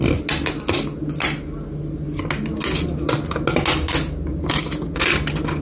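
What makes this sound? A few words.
phone display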